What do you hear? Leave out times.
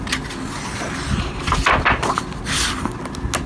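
Handling of a hardcover picture book: soft paper rustles and light clicks as a hand slides over the page and turns it.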